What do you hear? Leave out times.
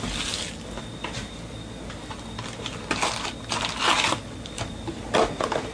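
Trading-card packs and their cardboard box being handled: pack wrappers crinkled and torn open in three short bursts of rustling, with two sharp clicks in between.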